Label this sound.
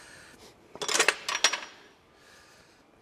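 wrench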